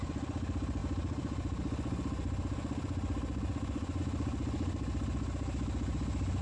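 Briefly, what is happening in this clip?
Engine of a Max IV amphibious six-wheel ATV running steadily under load as it drives through marsh water.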